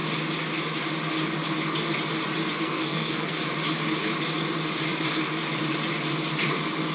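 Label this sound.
water tap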